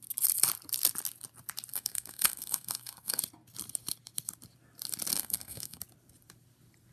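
Foil wrapper of a Pokémon booster pack being torn open and crinkled by hand: a dense run of crackling and tearing that dies away about six seconds in.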